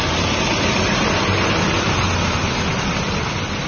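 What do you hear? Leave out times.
Road traffic crossing the tracks: a dump truck's diesel engine running as it passes close by, over a steady low drone of vehicle engines.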